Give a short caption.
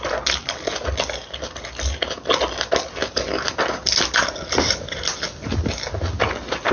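Close-miked chewing of a mouthful of fresh leaf wrap and rice, with crisp crunching in quick, irregular clicks.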